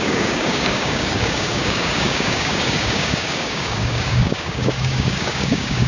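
Wind on the microphone and rushing water, with the steady low hum of a Yamaha F90 four-stroke outboard coming through about three and a half seconds in as the rigid inflatable boat passes close under power.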